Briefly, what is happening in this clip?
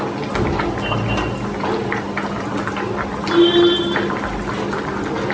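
Thick soya-chunk curry simmering in a kadai on the gas flame: faint, steady bubbling with many small pops, over a steady low hum.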